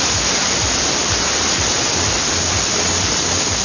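Ground-firework Catherine wheel spinning under the thrust of its gerbs: a loud, steady, hissing rush of burning fountains throwing sparks, over an uneven low rumble.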